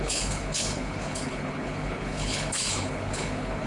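A handful of short metallic clicks and clinks from a chrome-molybdenum locking C-clamp and steel bar being handled just after the clamp is released, over a steady low hum.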